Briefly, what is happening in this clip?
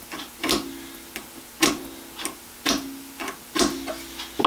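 Hardened steel scriber drawn across the dye-coated end of a steel axle against a steel rule, marking out the flats.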